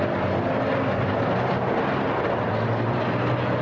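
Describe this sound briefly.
Lisbon 'Caixote' tram car 292 climbing a steep street under power.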